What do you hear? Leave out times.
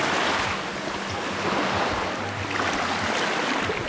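Small sea waves breaking against rocks and washing up a pebble beach.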